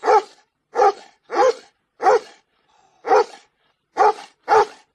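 A dog barking repeatedly: about eight short barks, roughly one every half second to a second, with a longer pause near the middle.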